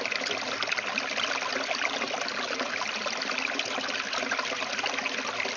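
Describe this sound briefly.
Small stream running over rocks in little cascades and splashing into a shallow pool: a steady, even babble of water.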